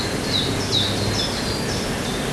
провулок Черняховського, Вінниця, Вінницька область, Україна - Alley12,7sound15birds
Ukraine / Vinnytsia / project Alley 12,7 / sound #15 / birds
27 June 2020, 14:42